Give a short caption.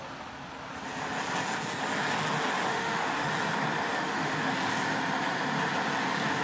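Claas Xerion tractor and its mounted wood chipper running, a steady drone of engine and machinery.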